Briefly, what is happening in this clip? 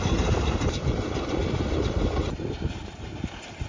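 Kubota tractor's diesel engine running steadily as it tows a round baler through straw.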